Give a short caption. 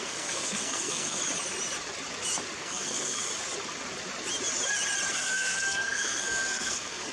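Shallow creek water running, with the RocHobby 1:18 Unimog RC truck's 55T electric motor and metal axle gears whining in repeated short high-pitched bursts as it is driven over the creek stones.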